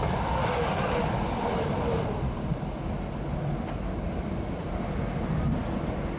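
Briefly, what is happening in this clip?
Passenger train running, heard from inside the carriage: a steady rumble of wheels on track with a few sharp clicks.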